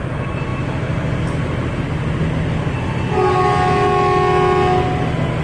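Horn of a KRL Commuter Line electric train sounding one steady chord of several tones for about two seconds, starting about halfway through, as the train readies to depart. A steady low hum of the station and standing trains runs beneath.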